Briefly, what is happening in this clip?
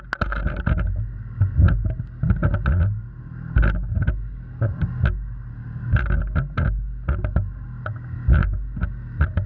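Underwater sound picked up by a GoPro in its housing: a steady low hum with a higher whine from a boat motor carried through the water, broken by frequent irregular knocks and thumps of water buffeting the camera.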